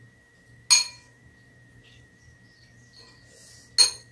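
A metal spoon clinking against a bowl at the table: one sharp clink about a second in and two more close together near the end.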